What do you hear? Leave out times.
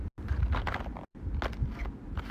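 Crinkling of plastic snack packets as they are handled and set down into a drawer, in bursts broken by many sudden short gaps.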